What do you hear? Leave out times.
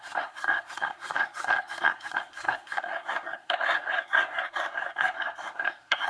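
Stone mano scraped quickly back and forth on a stone metate, grinding cacao into paste.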